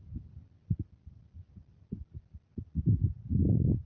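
Wind buffeting the microphone: irregular low thuds and rumble, sparse at first and building to a longer, louder gust near the end.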